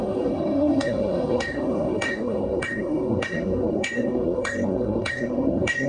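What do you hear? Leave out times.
Hand hammer blows on a steel anvil as hot steel stock is flattened.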